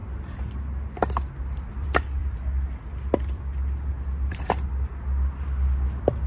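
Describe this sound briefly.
Split firewood logs knocking against one another as they are picked up and stacked into an armload.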